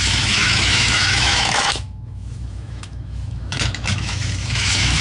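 Toy cars rolling down a plastic spiral ramp: a rolling rush of about two seconds, a few clicks, then a second run building near the end.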